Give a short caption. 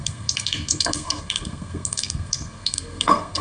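Ghee melting in a steel kadhai on low heat, giving off faint irregular crackles and pops.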